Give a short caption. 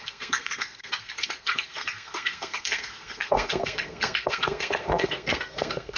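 A dog eating dry food from a metal bowl.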